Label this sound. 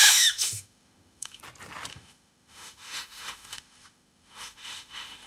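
slime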